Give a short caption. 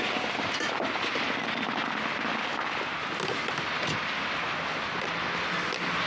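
A long train of open freight wagons rolling past at a distance: a steady hiss of wheels on rail with irregular clicks and clanks from the wagons.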